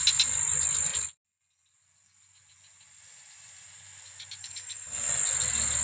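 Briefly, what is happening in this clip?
Outdoor insect chorus.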